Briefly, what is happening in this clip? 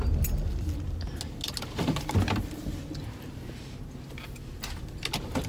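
Inside a car.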